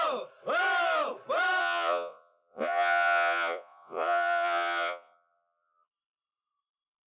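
A group of men shouting a battle cry in unison: five long calls, each rising and falling in pitch, with short gaps between them. They stop about five seconds in.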